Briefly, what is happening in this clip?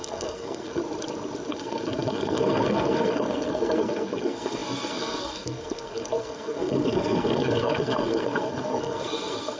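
Scuba regulator breathing underwater.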